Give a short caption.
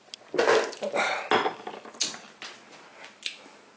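A man drinking beer from a glass bottle: swallowing sounds.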